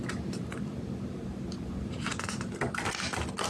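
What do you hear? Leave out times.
Cardboard tablet box and paper inserts being handled, with rustling, scraping and light knocks and taps. Underneath runs a steady low hum.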